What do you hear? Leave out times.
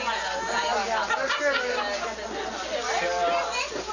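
Several people talking over one another at once, a steady stream of overlapping conversational voices, with a constant low hum underneath.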